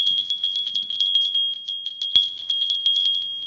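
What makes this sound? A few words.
bell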